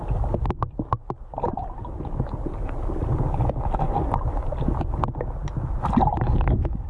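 Muffled, gurgling water noise heard through a camera held underwater: a dense low churning rumble with many scattered sharp clicks.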